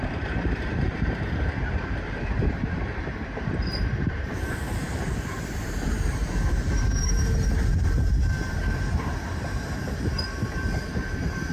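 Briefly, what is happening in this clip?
Standard-gauge passenger coaches rolling slowly past, their steel wheels giving a steady high squeal over a low rumble, with light clicking from the rail joints.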